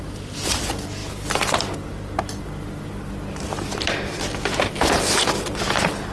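Sheets of printed paper being handled as they are read: a few short, quiet rustles, over a faint steady hum.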